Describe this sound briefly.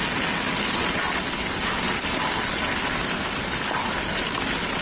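Gajar ka halwa (grated carrots with khoya) sizzling in a pan over high flame as it is stirred with a wooden spatula. Juices from the carrots and sugar are cooking off, and the spatula knocks lightly on the pan a couple of times.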